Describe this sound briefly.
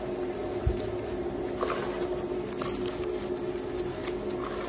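Hands squeezing and kneading soaked gym chalk paste in water: wet squelches and drips, with a few sharper splats. A steady hum from a washing machine runs underneath.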